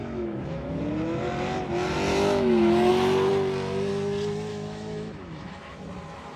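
Drift cars passing on track: engines revving hard with the pitch rising and falling and held high for a while, and tyres screeching. Loudest about two to three seconds in, then dropping away before another rev rises near the end.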